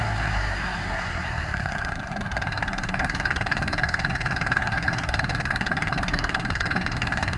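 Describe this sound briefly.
Changfa CFD504 tractor's diesel engine running under load while the tractor, bogged in mud with a loaded trailer, works to drive out.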